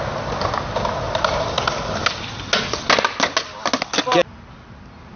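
Skateboard wheels rolling on pavement with a run of sharp board clacks, cut off abruptly about four and a half seconds in. Faint outdoor background noise follows.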